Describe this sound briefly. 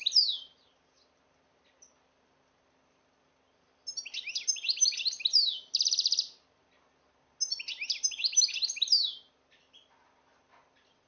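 European goldfinch singing.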